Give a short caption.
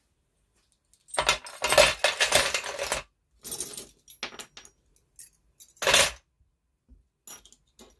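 Short pieces of scrap copper tubing clattering into a bowl, dropped in by the handful in several bursts of rattling metal.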